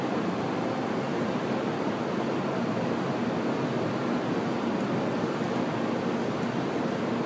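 Steady, even rushing noise of a 700 series Shinkansen train standing at the platform before departure.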